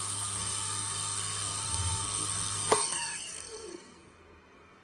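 Spindle motor of a Genmitsu PROVerXL 4030 V2 desktop CNC running with a steady high whine and low hum, then a click about three seconds in, after which the whine falls in pitch as the spindle winds down and stops.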